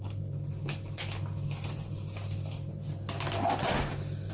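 Corn flour and yoghurt mixture being worked in a bowl: quiet handling noises, a sharp tap about a second in, and a louder burst of noise near the end.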